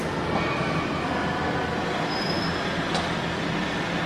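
Steady background noise: a continuous hum and hiss with no clear events.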